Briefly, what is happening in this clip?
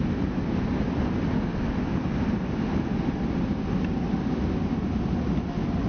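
Škoda 27Tr articulated trolleybus running on overhead-wire power, approaching from a distance and passing close, growing steadily louder. Its tyre and road noise is joined by a low drive hum.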